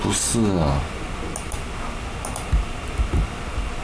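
A short wordless vocal sound falling in pitch near the start, then two pairs of sharp computer keyboard key clicks as keys are pressed.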